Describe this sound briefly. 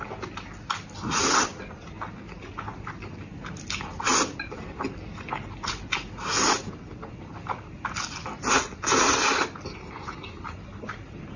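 Close-miked mukbang eating of instant noodles: steady wet chewing.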